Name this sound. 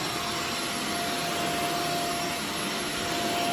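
carpet extractor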